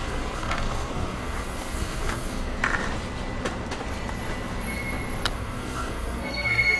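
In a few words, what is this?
bus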